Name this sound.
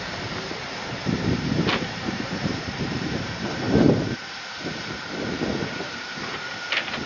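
steam locomotive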